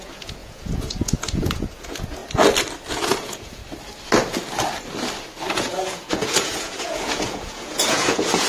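Cardboard packaging being handled: a box cutter scraping through cardboard, then flaps pulled apart and an inner box slid out. Irregular rustles and scrapes, with a loud swish between two and three seconds in and a sharp click about four seconds in.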